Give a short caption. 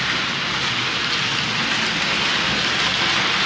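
Model trains running on a layout: a steady whir and rattle of small electric motors and metal wheels on the track, swelling a little now and then.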